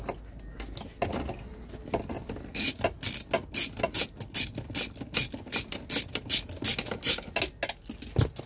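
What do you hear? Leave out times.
Hand ratchet clicking in runs of quick strokes with short pauses, backing off a nut that holds the ABS brake unit to the firewall.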